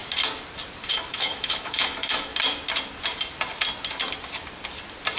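Irregular light metallic clicking and ratcheting, two or three clicks a second, as a work-lamp fixture is turned and threaded onto its mounting bolt on the bandsaw's frame.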